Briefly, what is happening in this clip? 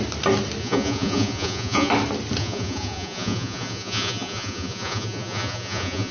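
Bread omelette frying with a soft sizzle in a pan, with a few short scrapes and taps of a wooden spatula against the pan as it is pressed and folded.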